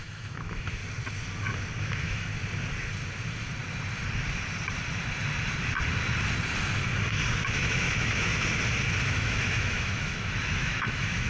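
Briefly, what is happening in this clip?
Skis sliding and scraping over snow through a run of turns.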